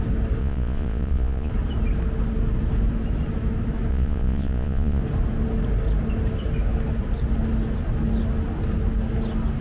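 Outdoor ambience: a steady low rumble with a constant hum running through it, and a few faint bird chirps.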